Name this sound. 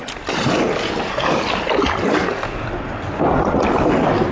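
kayak paddle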